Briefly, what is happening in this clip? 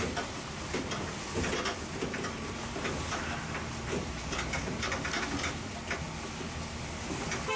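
A vehicle's engine running as it drives over a rough, muddy dirt track, with frequent knocks and rattles from the bumps.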